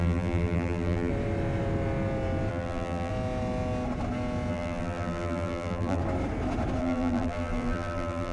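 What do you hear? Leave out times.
Lamborghini Aventador SVJ's naturally aspirated V12 through a Novitec exhaust under hard acceleration.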